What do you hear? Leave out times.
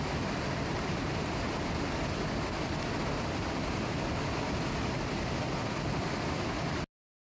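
Steady rushing noise of a large waterfall, with wind from the falls buffeting the microphone.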